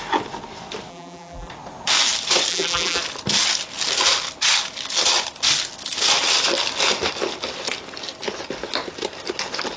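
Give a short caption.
Dense crinkling and crumpling of a wrapping-like material in two long spells.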